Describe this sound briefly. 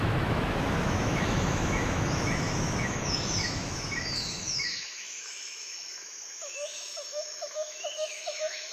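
Nature ambience.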